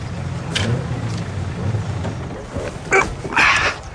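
A van's cab door unlatching with a sharp click about three seconds in, then a short rush of noise as it swings open, over a low steady hum.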